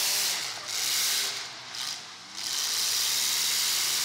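Engines of several full-size demolition derby cars revving loudly, their pitch rising and falling, with a brief lull about two seconds in.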